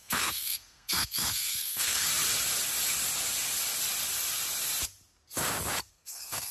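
Compressed-air blowgun hissing into a freshly tapped, counterbored bolt hole in a Subaru EJ25 engine block, blowing out cleaner and metal shavings before a thread insert goes in. It comes as three short blasts, then one steady blast of about three seconds, then two more short blasts near the end.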